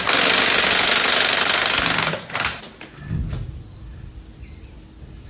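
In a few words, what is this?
impact wrench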